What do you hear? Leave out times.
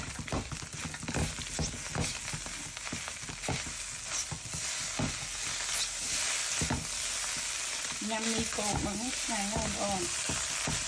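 Egg noodles and scrambled egg sizzling in a hot non-stick pan as they are stir-fried and tossed with chopsticks, a steady hiss broken by many sharp clicks of the chopsticks against the pan.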